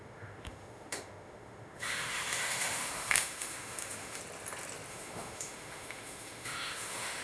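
Chicken chapli kebab patties sizzling in shallow hot oil in a stainless steel frying pan. The sizzle starts suddenly about two seconds in as the first patty goes into the oil, with a sharp pop about a second later, and swells again near the end as a second patty is laid in.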